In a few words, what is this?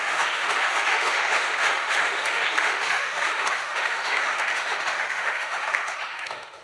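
audience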